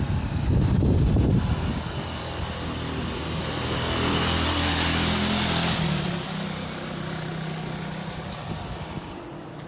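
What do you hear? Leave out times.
A passing road vehicle.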